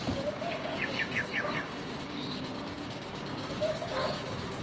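A bird chirps a quick run of about five short high notes about a second in, over a steady background hiss.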